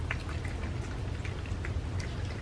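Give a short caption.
Several cats eating canned tuna cat food from plates: faint, irregular wet smacking and chewing clicks over a low steady hum.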